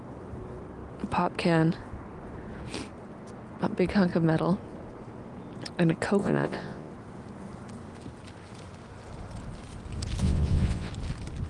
Montreal: Lachine Canal: Atwater bridge - Lachine Canal: Atwater bridge
There's Something under the bridge - An observation, made one evening in late February 2002. I have seen almost distressingly random objects abandoned on the ice under the bridge at other times--baby strollers, a single boot--but the coconut seemed worth noting. The other sound is indicative of the small sounds I hear in the winter along the canal--the wind in plastic bags hanging out of a garbage can or caught in a chain link fence, made soft by the snow and wind.
QC, Canada, February 2002